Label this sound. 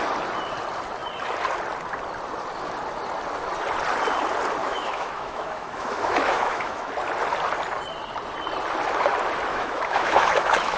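water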